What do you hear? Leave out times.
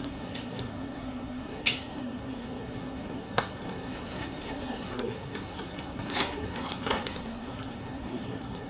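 Small clicks and taps of a laptop motherboard and its connectors being handled and fitted into the plastic chassis, a few sharp clicks spread through, over a steady low hum.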